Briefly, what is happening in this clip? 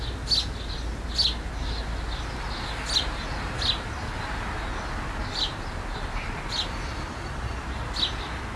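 A bird chirping faintly.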